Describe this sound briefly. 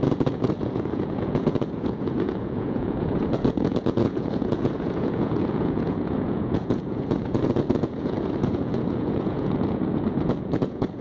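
Fireworks display: a continuous barrage of sharp cracks and pops over a steady rumble of many bursts.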